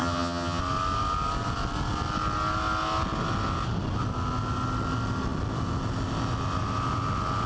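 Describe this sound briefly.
BMW E30 race car with an E36 325 inline-six driveline at full throttle.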